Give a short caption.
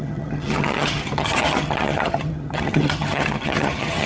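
A plastic bag of potting soil being handled and soil worked into a small terra cotta pot: several bursts of rustling and crinkling.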